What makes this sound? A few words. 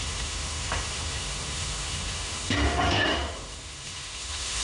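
frying pan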